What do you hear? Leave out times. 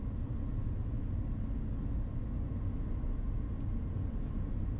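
Steady engine and road rumble of a vehicle driving at speed, heard from inside the cabin.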